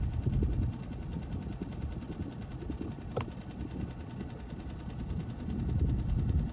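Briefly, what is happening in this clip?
Boat's outboard motor running steadily under a low, uneven rumble.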